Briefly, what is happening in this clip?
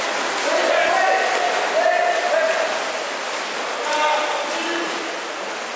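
Water polo play: steady splashing from swimmers in the pool.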